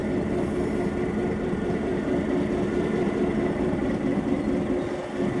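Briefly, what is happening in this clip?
Diesel locomotive running and moving slowly at low speed, a steady engine hum.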